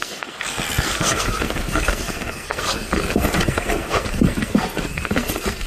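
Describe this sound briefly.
Mondraker Level R electric mountain bike rattling down a rocky forest trail: tyres crunching over rock and dirt, chain and frame clattering, and the freewheel clicking, with sharp knocks as the wheels strike rocks.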